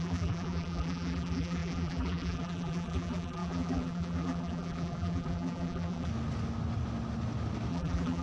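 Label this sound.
bus horn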